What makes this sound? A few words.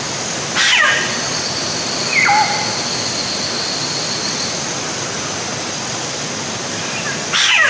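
animal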